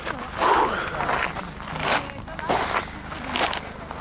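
Footsteps crunching on a loose volcanic-gravel trail at a walking pace, with faint voices of other people in the background.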